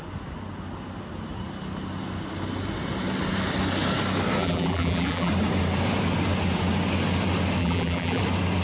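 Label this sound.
diesel train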